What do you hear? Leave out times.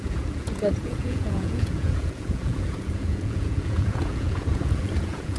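Steady low rumble of a safari vehicle driving slowly along a dirt forest track, heard from on board, with wind buffeting the microphone.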